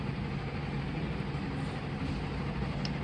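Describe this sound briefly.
Steady low hum and rumble of background noise.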